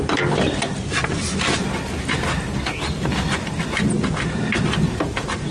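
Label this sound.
screwdriver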